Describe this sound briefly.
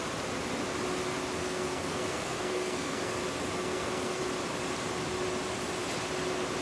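Steady rushing noise of water spraying onto the surface of an open wastewater treatment tank, with a faint steady machine hum.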